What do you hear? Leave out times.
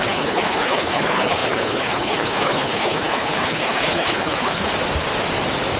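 Water pouring over the curved wall of a check dam and crashing onto the rocks at its foot, heard close up: a loud, steady rush.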